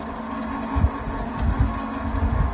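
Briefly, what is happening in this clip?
The motor of a KM-25 tobacco baling press runs with a steady hum while the press's pressing plate moves slowly.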